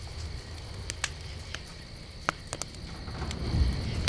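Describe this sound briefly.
Night ambience of crickets chirping steadily.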